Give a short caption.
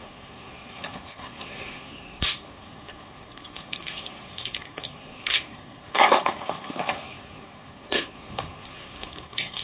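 Eggs being tapped and cracked one at a time against the rim of a plastic mixing bowl: scattered sharp cracks and clicks.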